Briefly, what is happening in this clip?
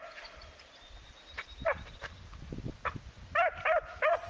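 Beagles giving tongue on a scent trail.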